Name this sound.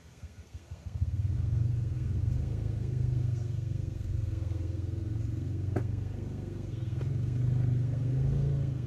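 rooster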